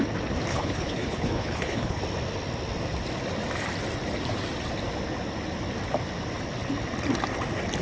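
Steady rush of flowing, foamy river water, with a thin steady high-pitched tone above it and a few faint ticks.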